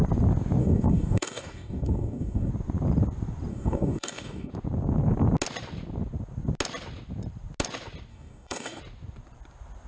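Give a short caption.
Springfield Saint Edge AR-15 semi-automatic rifle firing 5.56 ammunition.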